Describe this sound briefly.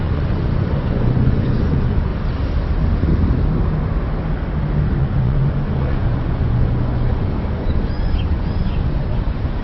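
Car creeping forward with its engine running, a steady low rumble and hum heard from inside the vehicle.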